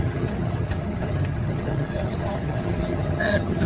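Vehicle engine running with a steady low drone while the vehicle drives over a rough, rocky dirt track, with a few sharp knocks and rattles. A man's voice comes in during the last second or so.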